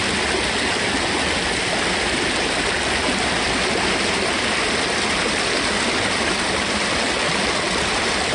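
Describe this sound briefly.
Small waterfall cascading over mossy rocks: a steady, loud rush and splash of water.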